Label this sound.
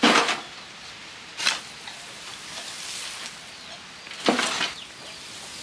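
hoe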